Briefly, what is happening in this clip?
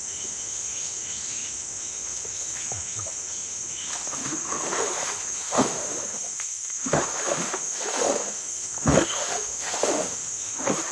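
Insects buzzing with a steady high-pitched drone.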